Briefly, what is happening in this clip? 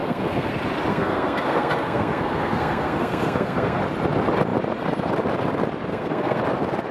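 Jet engines of an Air France twin-engine wide-body airliner running at taxi power as it rolls along the taxiway: a loud, steady, even roar with no breaks.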